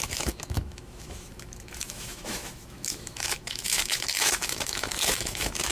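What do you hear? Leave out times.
Foil trading-card pack wrappers crinkling and being torn open by hand, in several bursts with quieter gaps between.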